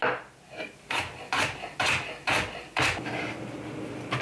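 Chef's knife chopping through a carrot onto a wooden cutting board, a sharp cut about every half second, stopping about three seconds in.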